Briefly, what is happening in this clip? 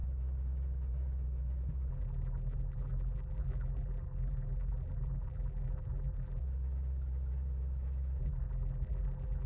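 Side-loader log truck's engine idling steadily.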